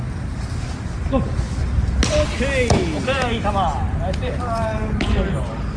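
Three sharp smacks of a baseball into leather gloves, the loudest about two and a half seconds in, as a pitch is caught and the ball is thrown around, with players shouting across the field between them.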